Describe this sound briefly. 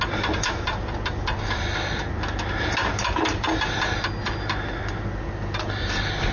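3/4-inch copper pipe being worked through a hand tube bender at a vise: irregular clicks, knocks and rattles of the copper tubing against the tool and bench.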